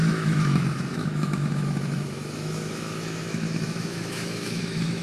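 Small 70cc kids' dirt bike engine running at a steady, low speed at a distance, getting quieter about halfway through as the bike moves away.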